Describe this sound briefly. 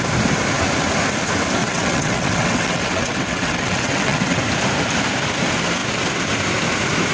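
Hailstorm: heavy rain and hail pelting down hard and without a break, a loud, dense hiss of stones and drops striking the street, roofs and parked cars.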